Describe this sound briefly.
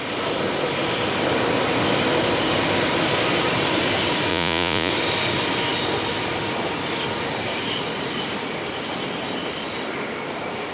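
Indian Pacific passenger train running through a curved cutting.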